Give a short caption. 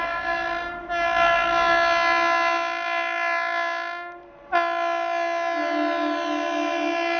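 An Indian Railways WAP-5 electric locomotive sounds its horn in two long blasts as it approaches.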